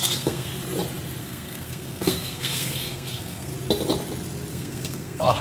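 Steamed crab pieces tossed and stirred in a wok over a gas wok burner, dry-roasting: several sharp metal clanks and scrapes from the wok and utensil, over a steady low hum.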